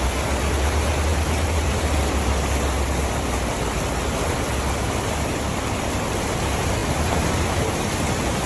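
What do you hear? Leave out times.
Steady rushing splash of floodwater thrown up by a car driving through a flooded street.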